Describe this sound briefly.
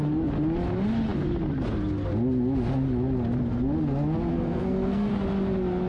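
Peugeot 106 autocross car's engine heard from inside the stripped cabin, revving up and dropping back over and over as it accelerates, shifts and slows for corners on a dirt track, over a steady rush of tyre and chassis noise.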